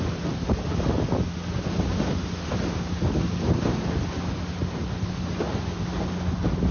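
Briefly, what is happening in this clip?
Outboard motor of a motorized river canoe running steadily at speed, a constant low drone, with wind buffeting the microphone and choppy water splashing against the hull.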